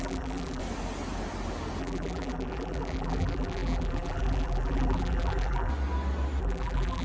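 Class 158 diesel multiple unit idling at the platform, then its underfloor diesel engines rev up about two and a half seconds in into a loud, low, pulsing drone as the train starts to pull away.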